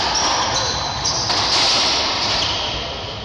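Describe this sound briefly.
Racquetball rally.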